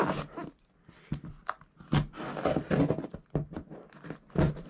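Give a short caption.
A big serrated knife slitting packing tape along the seams of a cardboard shipping box, in irregular scraping, tearing strokes, with the cardboard rustling and a few sharp knocks.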